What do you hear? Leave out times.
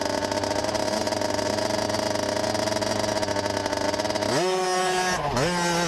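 Motocross bike engine close up.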